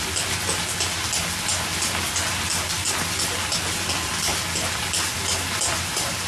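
Butter and garlic sizzling steadily in an electric skillet, with quick sharp ticks about two or three times a second as a zucchini is shaved into ribbons with a vegetable peeler over the pan. The sound cuts off suddenly near the end.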